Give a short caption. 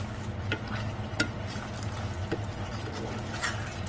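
Wooden spatula stirring thick mapo tofu sauce in a nonstick pan, with scattered light scrapes and taps and a faint sizzle over a steady low hum.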